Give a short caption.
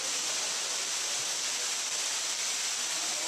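Thin streams of water falling from the rim of a cenote into the pool below, a steady hiss of splashing water.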